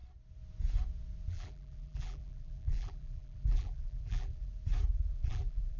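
Scottish Fold cat clawing at a fusuma (paper-covered sliding door), about ten even scratching strokes roughly one and a half a second, over a steady low rumble. The cat is scratching to have the door opened.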